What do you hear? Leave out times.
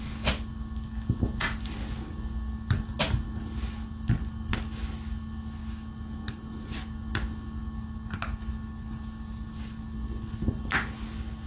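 Diamond painting drill pen tapping resin drills onto the canvas.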